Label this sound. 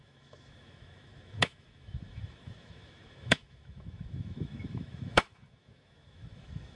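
bamboo pole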